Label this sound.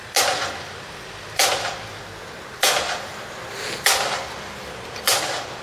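snare drum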